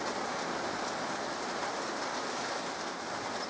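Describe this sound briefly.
Heavy rain pouring down in a steady, dense rush.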